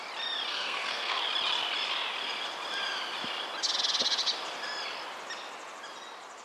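Outdoor bird chorus: many birds chirping and calling together, with a fast rattling trill about three and a half seconds in, the loudest moment, then fading out toward the end.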